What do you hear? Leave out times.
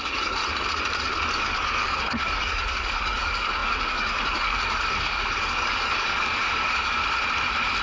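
Drift trike coasting downhill on asphalt: a steady rolling roar from its hard plastic rear wheels on the road, with wind rumbling on the microphone.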